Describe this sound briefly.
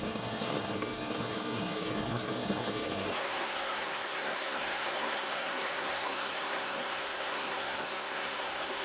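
Pond water churning and splashing as a dense mass of feeding catfish thrash at the surface while feed pellets are poured in, a steady rain-like hiss.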